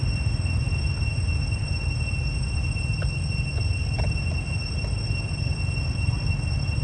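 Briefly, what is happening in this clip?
Steady outdoor ambience: a low rumble like wind on the microphone, under a constant high-pitched insect drone held on two pitches, with a couple of faint ticks.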